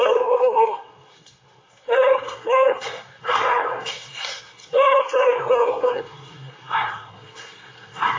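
A dog barking repeatedly, about eight short calls with the pitch dropping on each, some drawn out into yelps, over a faint low steady hum.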